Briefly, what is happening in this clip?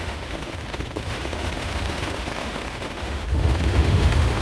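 Rain and wind beating on a tent, heard from inside: a steady hiss of rain on the fabric, with low rumbling gusts that swell and ease several times.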